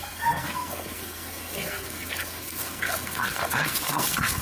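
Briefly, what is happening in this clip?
Seven-week-old puppies yipping as they play tug-of-war with a rope toy.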